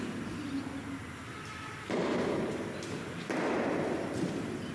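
Two sharp knocks of a cricket ball striking, about a second and a half apart, each trailing off in a hall's echo.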